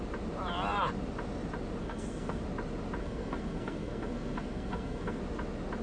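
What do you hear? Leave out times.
Freightliner semi truck's diesel engine idling, heard inside the cab.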